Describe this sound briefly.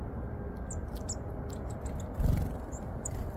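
Small birds giving short, thin, high chirps over a steady low background rumble.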